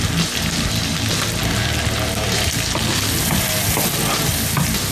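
Shrimp and diced bell peppers sizzling in oil in a frying pan while being stirred with a wooden spatula. A few light clicks sound near the end.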